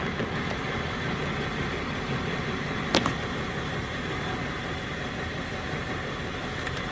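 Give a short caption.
Steady low hum inside the cab of a 1999 Ford E450 with its 7.3L Powerstroke turbo diesel idling and the air conditioning blowing.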